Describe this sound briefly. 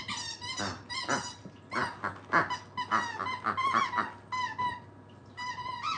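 Squeaker in a plush dog toy being squeezed again and again, giving short high squeaks.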